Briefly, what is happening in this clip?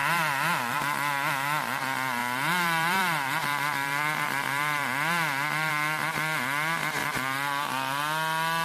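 Chinese-made two-stroke chainsaw running with its engine pitch wavering, as when ripping ulin (Borneo ironwood) planks. It holds a steady higher pitch briefly.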